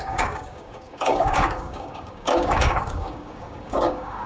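Clicks and clunks from a gas pressure washer's switches and controls being pressed and handled, about seven in irregular succession, some with a short ringing; the machine is not yet running.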